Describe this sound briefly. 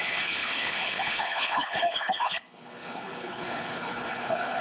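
Leaf blower running, a loud steady rush of air blasting from the nozzle.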